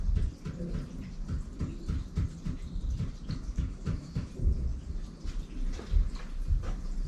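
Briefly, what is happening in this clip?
Marker pen drawing short tally strokes on paper, an irregular run of quick, soft ticks and scratches.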